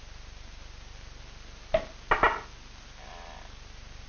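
Metal parts of the scattering apparatus being handled, most likely as the gold foil holder is taken out of the chamber: one sharp metallic knock about two seconds in, then two more close together, followed by a brief ringing.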